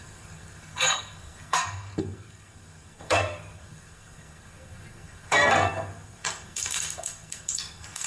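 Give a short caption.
A few sharp knocks and clinks of kitchenware.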